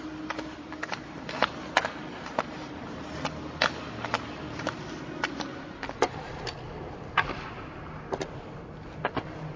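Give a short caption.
Hockey stick blade tapping and cupping a puck on the ice while stickhandling.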